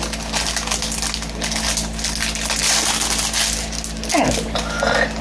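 Crinkling and rustling of the wrapping on a rolled diamond painting canvas as it is handled and unwrapped, with an uneven patter of small crackles, busiest in the middle.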